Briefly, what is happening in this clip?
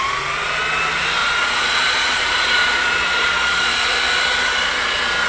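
Electric rotary polisher with a wool pad buffing rubbing compound on a car's paint; the motor's whine wavers in pitch as the pad is pressed and moved on the panel.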